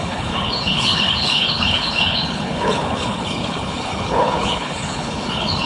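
A songbird singing a fast run of about six repeated two-part phrases, then starting the run again near the end, over a steady outdoor background hum.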